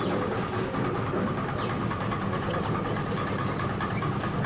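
A steady engine-like drone, even in level throughout, with scattered light ticks over it.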